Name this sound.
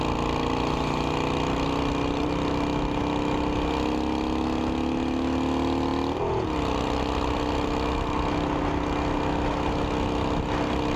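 motorcycle engine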